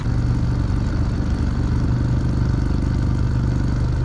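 Boat's outboard motor running steadily at a low, even speed.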